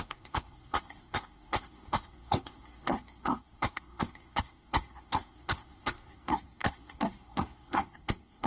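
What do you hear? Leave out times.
Chopping.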